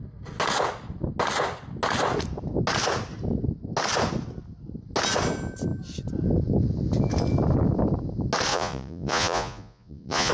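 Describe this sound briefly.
Glock 34 9mm pistol fired in quick strings of shots, well over thirty in all.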